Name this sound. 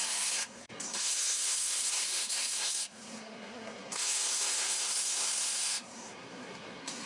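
welder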